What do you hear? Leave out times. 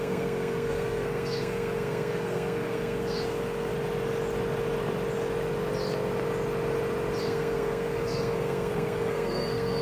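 Aquarium air pump and filter running: a steady hum with a hiss of bubbling water.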